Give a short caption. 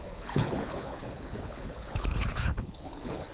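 Kayak paddle strokes splashing and dripping in canal water, with irregular louder surges, and wind buffeting the microphone.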